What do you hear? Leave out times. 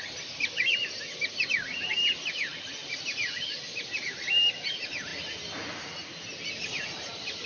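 A hall full of caged birds, cockatiels among them, calling nonstop.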